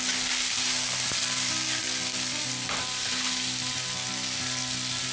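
Chopped courgettes sizzling steadily as they sauté in olive oil in a frying pan, turned with a spatula, with a couple of light clicks.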